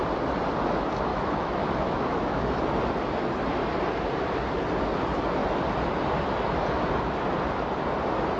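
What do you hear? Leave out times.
A steady, even rushing noise like surf, with no breaks or distinct events: the masking sound bed of a subliminal audio track.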